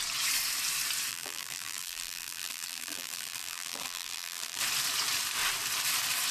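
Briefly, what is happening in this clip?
A few light clicks of handling.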